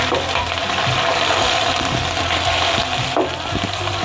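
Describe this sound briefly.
Sliced onions sizzling in hot oil in a large aluminium pot, loudest as they go in. A metal spatula stirs them with scattered scrapes and clacks against the pot.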